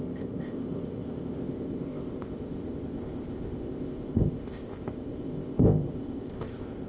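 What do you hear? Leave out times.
A metal spoon working thick melted chocolate out of a glass bowl into a silicone mould, over a steady low hum.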